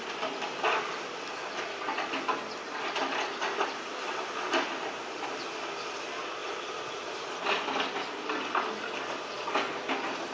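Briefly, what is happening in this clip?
Sumitomo SH125 hydraulic excavator working: its engine runs steadily under an irregular string of sharp clanks and scrapes as the bucket digs into soil and rubble.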